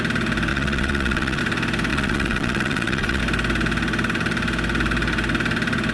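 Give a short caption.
Film projector running: a steady mechanical whir and hum with a slow, pulsing throb low down.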